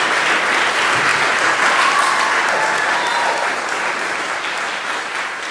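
Audience applauding in a hall, the clapping dying away over the last few seconds.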